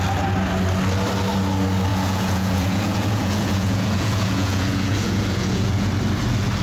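A pack of sedan race cars running together around a short oval track, their engines overlapping in a steady, loud mix with no single car passing by close.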